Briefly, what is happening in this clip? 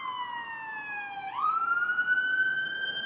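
Emergency vehicle siren wailing.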